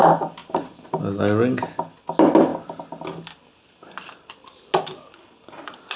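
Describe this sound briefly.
Small, irregular metal clicks and scrapes as a screwdriver works inside a small-engine carburetor body to unscrew the main jet and emulsion tube, with small parts tapped down on a wooden bench.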